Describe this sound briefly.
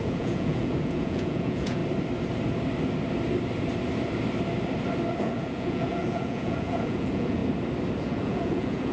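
Seibu Railway commuter train running steadily between stations, heard from inside the passenger car: a continuous rumble of wheels on the track with a few faint rail-joint clicks.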